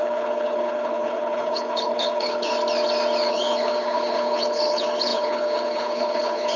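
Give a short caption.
Metal lathe running steadily with a constant whine of several steady tones from its motor and drive.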